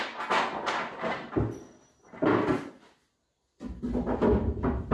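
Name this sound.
wooden strips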